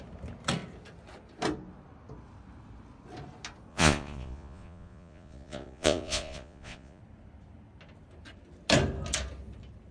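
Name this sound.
door latch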